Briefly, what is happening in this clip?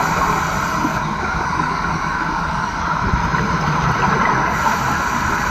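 Scuba diver's regulator breathing heard underwater: a steady muffled rumble of bubbles.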